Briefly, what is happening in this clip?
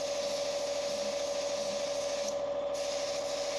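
Spray-painting equipment running steadily: a constant machine hum with a hiss of spraying paint over it, the hiss briefly dropping out a few times.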